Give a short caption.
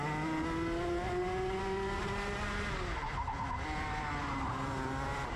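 Go-kart engine heard from the driver's seat during a lap.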